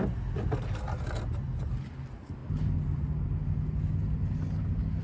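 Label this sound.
knife cutting plastic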